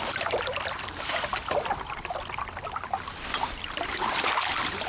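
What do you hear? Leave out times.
Kayak paddle strokes: the blades dipping and splashing in the water and dripping, in an uneven run of small splashes.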